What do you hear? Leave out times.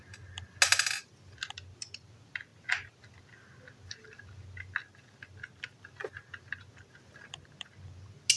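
Plastic parts of TrackMaster toy train vans clicking and clattering as they are handled and fitted together, in irregular sharp clicks with a few louder knocks.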